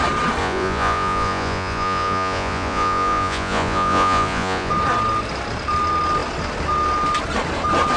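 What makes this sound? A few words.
reversing alarm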